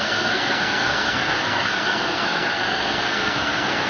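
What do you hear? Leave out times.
Kiddie-car carousel running, its platform turning with a steady mechanical rumble and rolling noise.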